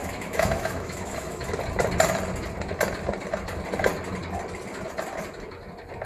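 Chinchilla's exercise wheel spinning as the chinchilla runs in it: a steady rumble with a few sharper knocks at uneven intervals.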